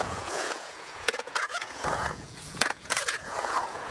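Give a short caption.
Skateboard wheels rolling and carving on concrete, broken by many sharp knocks and clacks of the board.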